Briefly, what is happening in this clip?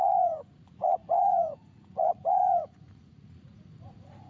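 Spotted doves cooing.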